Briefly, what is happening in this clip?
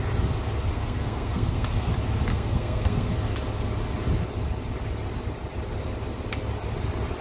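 Fire truck engine running steadily with a deep rumble.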